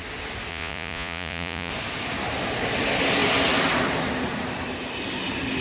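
Passenger train hauled by an electric locomotive passing through the station without stopping: a rush of wheel and rail noise that builds, is loudest about three and a half seconds in as the locomotive goes by, then carries on as the carriages roll past.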